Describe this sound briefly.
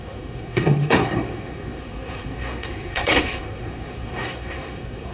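Small wooden pieces clacking against each other and being set down on a wooden cabinet top.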